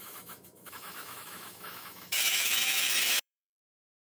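Aerosol lace tint spray hissing onto a wig's lace: quiet handling and rubbing first, then one loud hiss about a second long starting a little past two seconds in, which cuts off suddenly.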